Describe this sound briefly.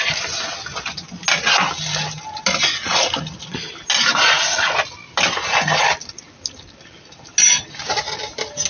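Metal spoon stirring and scraping through cooked egg and flor de izote in a pot, working in a thick salsa. The scrapes come in irregular bursts, with a couple of sharp clinks against the pot.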